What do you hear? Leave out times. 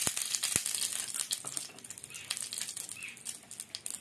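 A spoon clicks and scrapes as oil is spread on a hot flat tawa.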